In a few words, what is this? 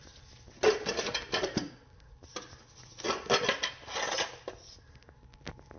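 metal clinking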